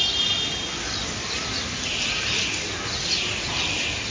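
Birds chirping in quick, repeated short calls from about two seconds in, over a steady low outdoor background noise.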